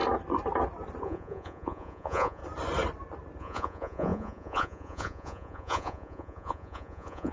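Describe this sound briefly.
Eating by hand: fingers squishing and mixing rice with curry gravy on the plate, with wet chewing and mouth smacks coming as a string of irregular short clicks.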